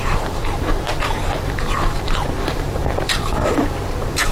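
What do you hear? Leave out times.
Close-up crunching and chewing of coloured shaved ice, with a metal spoon scooping through the ice in the bowl. The crunches come irregularly.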